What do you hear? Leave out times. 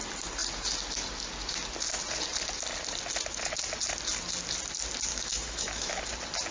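Lop-eared rabbit chewing spinach leaves.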